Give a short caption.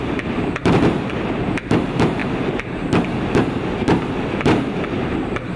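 A Guandu GDC30I0904072 90-shot display firework cake firing shot after shot.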